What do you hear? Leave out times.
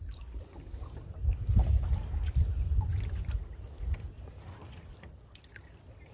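Canoe paddling: water trickling and dripping off the paddle, with small splashes and clicks between strokes.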